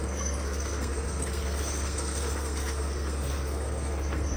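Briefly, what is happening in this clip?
Steady drone of heavy diesel earthmoving machinery: a Komatsu crawler bulldozer pushing and spreading gravel, with road rollers and a grader working behind it. Faint high squeaks come and go over the engine noise.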